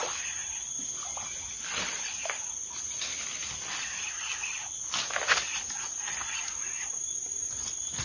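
A steady, high-pitched chorus of rainforest insects, with a few brief knocks and rustles of handling over it.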